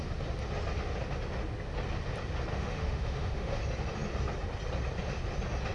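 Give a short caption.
Freight train of double-stack container cars rolling across a tall wooden trestle: a steady low rumble of steel wheels on the rails, with an occasional clack.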